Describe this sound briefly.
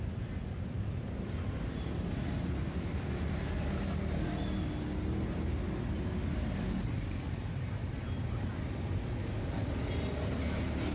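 Steady low rumble of street traffic, cars and motorbikes passing, with faint voices now and then.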